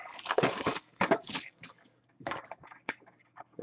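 A plastic-wrapped cardboard box of hockey cards being handled: irregular crinkling and crackling with a few sharp clicks.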